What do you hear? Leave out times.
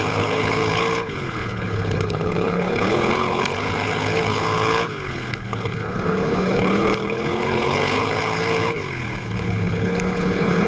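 Racing lawn mower's engine, heard from on board.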